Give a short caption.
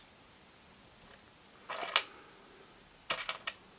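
Small steel washers, nuts and M5 bolts clicking and clinking as they are handled and fitted onto plastic test blocks: scattered light clicks.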